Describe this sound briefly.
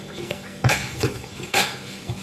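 A knife tip knocking and clicking against the bottom of a round metal baking tray as it cuts down through raw layered dough, in irregular sharp clicks, several quick runs of them with short pauses between.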